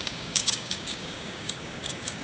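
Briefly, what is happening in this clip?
Clicks and light scrapes of a collapsible stand-up paddle's shaft sections being handled and adjusted: a dozen or so short, sharp ticks at irregular intervals over a faint steady hiss.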